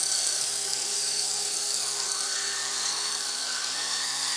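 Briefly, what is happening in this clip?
Walkera Lama 3 electric coaxial RC micro helicopter in flight: its motors and rotors whine steadily, the pitch wavering slightly.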